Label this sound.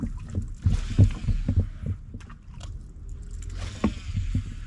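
fishing gear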